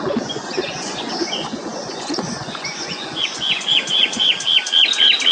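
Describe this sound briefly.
Outdoor ambience with small birds singing.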